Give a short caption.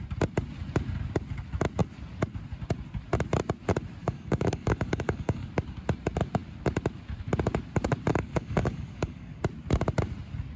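A fireworks display: aerial shells bursting one after another in a dense, loud run of booms and crackling, with only brief lulls.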